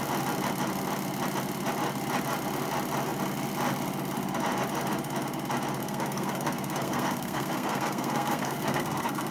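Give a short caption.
Cine film projector running steadily, a continuous mechanical whirr with no other sound.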